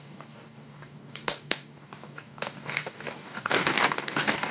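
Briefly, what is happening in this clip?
Plastic bubble wrap of a padded mailer crinkling and crackling as it is handled and squeezed. Scattered sharp clicks run through it.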